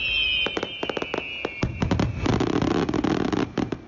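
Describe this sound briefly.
Aerial fireworks shells bursting.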